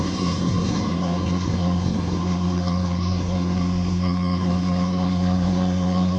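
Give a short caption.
Engine of a vehicle running under way, heard from inside the cabin.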